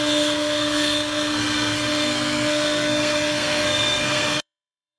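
CNC mortising machine's high-speed router spindles running steadily with a hum and hiss while cutting slots into wooden slats. The sound cuts off abruptly near the end.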